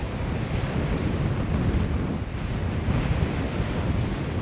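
Wind buffeting the microphone, over the distant roar of a Boeing 767-300's jet engines as it lands.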